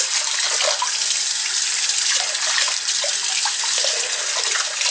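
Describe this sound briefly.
Water tap running hard into a basin, turned on suddenly, with splashing as gloved hands work a banknote in the stream; the flow stays steady.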